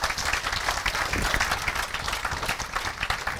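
Audience applauding, many people clapping at once, thinning slightly toward the end.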